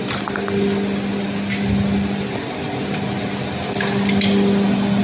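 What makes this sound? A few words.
machine hum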